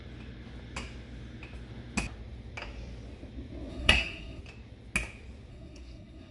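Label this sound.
rolling pin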